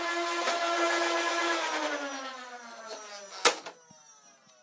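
Modded Nerf Strife blaster's flywheel motors, run on IMR batteries with the locks removed, revving with a steady whine, then spinning down in falling pitch from about two seconds in. A single sharp knock cuts in partway through the spin-down.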